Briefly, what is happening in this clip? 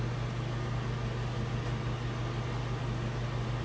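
A steady low hum under an even rushing noise, holding at one level.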